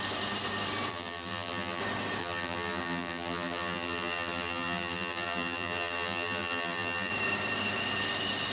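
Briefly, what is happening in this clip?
Edo-kiriko glass cutting: a spinning cutting wheel runs with a steady hum while a glass watch-dial blank is held freehand against it, the glass grinding on the wheel with a steady high whine.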